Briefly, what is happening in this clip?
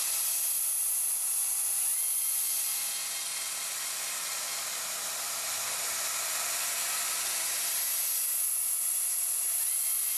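CNC mill rigid-tapping M5 threads in aluminium plate under the steady loud hiss of a coolant nozzle blowing at the tap, with faint rising whines from the VFD-driven spindle motor.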